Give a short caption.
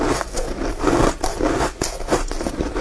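Close-up eating sounds: biting and chewing crunchy sugar-coated fried sweets, a dense run of crackling crunches.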